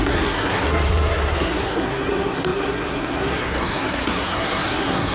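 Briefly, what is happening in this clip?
A car's engine running as it rolls in and pulls up.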